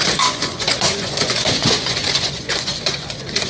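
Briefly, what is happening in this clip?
Armoured combatants' weapons clanking against steel plate armour and a buckler in bursts.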